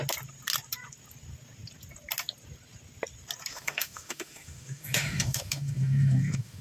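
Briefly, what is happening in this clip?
A pot of spaghetti cooking in sauce: irregular small clicks and pops.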